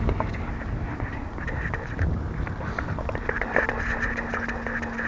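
A distant RC model plane's electric motor and propeller (a 1150kv brushless outrunner turning a 9x4 prop), a faint steady drone as it cruises overhead, under a low rumble of wind on the microphone, with a few light clicks.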